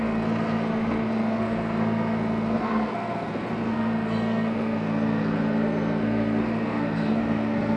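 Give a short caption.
Tractor engine running steadily under load while working a Kuhn GA 13131 four-rotor hay rake.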